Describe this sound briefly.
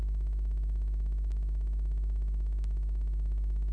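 Steady low hum with an even hiss, unchanging in level.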